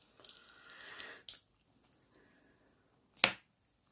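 Silicone mould being flexed and peeled away from a cured resin casting: a soft crackling rustle for the first second and a half, then a single sharp snap near the end.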